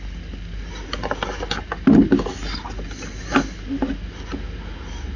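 Cardboard CPU-cooler box handled and turned over in the hands: light rubbing and tapping of fingers on the cardboard, with one sharper knock about one and a half seconds in and a smaller one a second and a half later.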